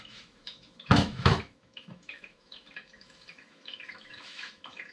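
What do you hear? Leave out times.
Glass canning jars and their metal lids clinking and knocking on a kitchen counter as they are handled, with some pouring of liquid. Scattered sharp knocks.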